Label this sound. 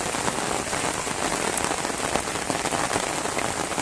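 rain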